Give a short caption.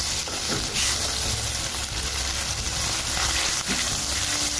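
Ground chili spice paste sizzling steadily in hot oil in a pan, with occasional scrapes and knocks of a spatula stirring it. This is the paste being sautéed until cooked and fragrant.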